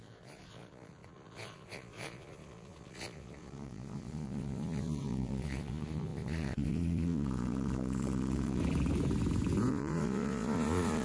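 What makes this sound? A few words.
snowmobile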